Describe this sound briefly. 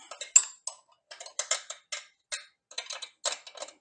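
Wrenches clinking and ticking on metal as the 13 mm chain-adjuster lock nuts on a motorcycle swingarm are loosened. Runs of light clicks.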